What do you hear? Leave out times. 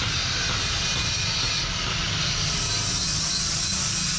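Handheld angle grinder running against the steel stub axle of a truck's rear wheel hub: a steady hissing grind over the motor's whine.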